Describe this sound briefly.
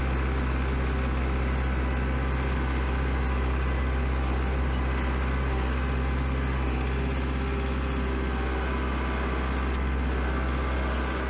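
Kubota L4701 tractor's diesel engine running steadily while it pushes snow.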